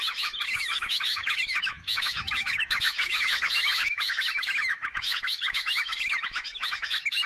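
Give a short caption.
Dense, unbroken chorus of many bulbuls calling and chattering over one another: yellow-vented bulbuls and sooty-headed bulbuls mixed together as a bird-trapping lure recording.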